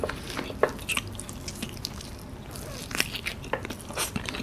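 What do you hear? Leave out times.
Close-miked eating of fried chicken: biting and chewing the meat off the bones, with irregular sharp crunches and wet mouth sounds.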